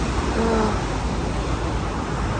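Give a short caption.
Steady outdoor noise: a rumble of wind on the microphone under an even hiss.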